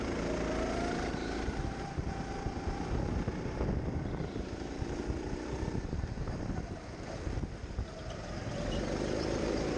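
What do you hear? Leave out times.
Go-kart motor under the driver's seat, pitch rising as the kart accelerates down the straights and dropping as it lifts off for the corners, several times over.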